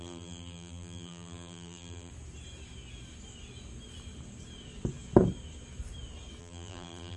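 A small glazed stoneware bowl set down on a plywood board, making two light knocks about five seconds in, the second louder. Under it, a steady low hum and a faint high chirp repeating about twice a second.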